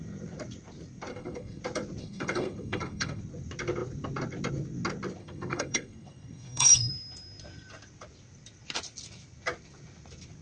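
Small metal clicks and knocks of hand tools and wheel hardware while a go-kart rear wheel is fitted to its hub, then a sharp metal clank about seven seconds in that rings with a high tone for about a second.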